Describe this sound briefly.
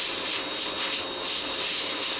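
A hand tool rubbed and scraped in repeated quick strokes over the wire mesh of a cylindrical motorcycle air filter, cleaning dirt off the element.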